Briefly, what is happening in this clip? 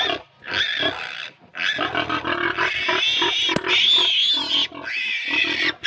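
Day-old piglet squealing loudly in long, repeated screams with short breaks, held down while its needle teeth are clipped.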